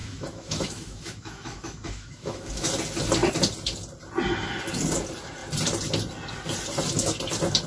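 Kitchen tap running, the water splashing unevenly as things are rinsed under it, with a few light knocks.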